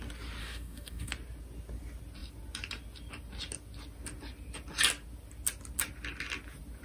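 Scattered light taps and clicks of a cat's paws batting at a small stick toy on a carpet scratcher mat and wooden floor, the sharpest tap about four and a half seconds in.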